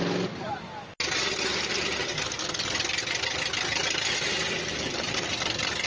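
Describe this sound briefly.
Mud-bog trucks' engines revving hard as they drive through a mud pit.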